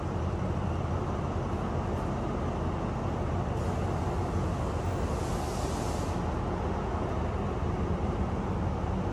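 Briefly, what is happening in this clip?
Diesel engine of a standing passenger train idling, a steady low drone with a continuous hum.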